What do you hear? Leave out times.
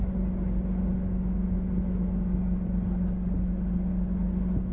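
City bus running, heard from inside the cabin: a steady low rumble throughout.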